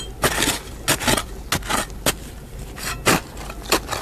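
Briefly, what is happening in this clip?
Rapid, irregular clinks and knocks of hard objects striking one another.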